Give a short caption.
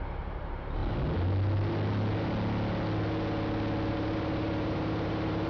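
Caterpillar C15 turbocharged inline-six diesel engine running on a test stand. It is idling.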